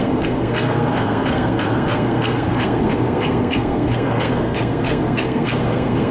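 Fingers parting and handling the wig's hair, a run of small crisp clicks about three a second that stop shortly before the end.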